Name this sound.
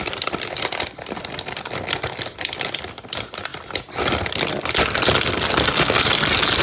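plastic bag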